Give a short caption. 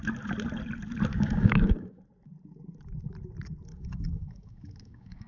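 Muffled water noise heard through an action camera held underwater: a low rumble with sloshing and gurgling.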